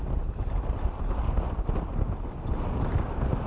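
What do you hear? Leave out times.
Mountain bike rolling fast down a dirt and gravel trail: a steady rush of wind buffeting the microphone, mixed with tyre rumble on the loose surface and small rattles from the bike.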